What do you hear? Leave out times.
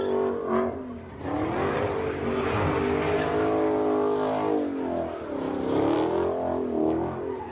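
Car doing donuts in its own tyre smoke: the engine is held at high revs that swing up and down, and the rear tyres squeal and hiss as they slide on the pavement.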